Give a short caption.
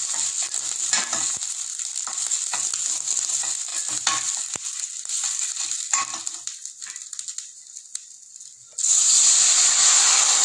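Mustard seeds, crushed garlic and curry leaves sizzling in a little hot oil in a stainless steel pan, stirred with a wooden spatula, with scattered pops and scrapes; the sizzle dies down.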